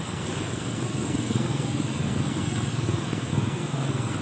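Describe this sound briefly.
A motor vehicle passing by.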